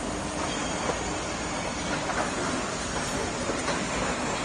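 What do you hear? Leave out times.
Automated soldering robot and its production line running.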